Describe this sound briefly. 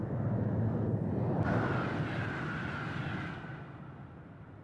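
Deutsche Bundesbahn class 103 electric locomotive and its train passing at speed.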